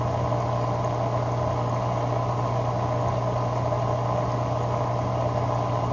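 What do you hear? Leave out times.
Aquarium equipment running steadily: a low hum with water moving.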